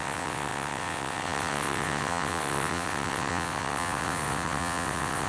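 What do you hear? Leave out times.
KiHa 187 diesel railcar's high-output diesel engines revving as the train pulls away.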